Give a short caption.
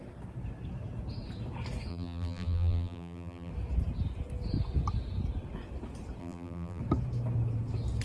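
Outdoor ambience: wind rumbling on the microphone.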